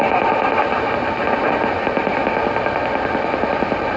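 Sony ICF-2010 shortwave receiver hissing with rapid crackling static in AM mode as it is tuned down between stations. The crackle is loudest at the start and fades within the first second.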